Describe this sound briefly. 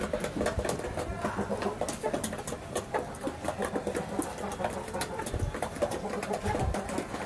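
Young chickens pecking feed from a metal dish: a quick, irregular patter of beak clicks, with soft clucking now and then.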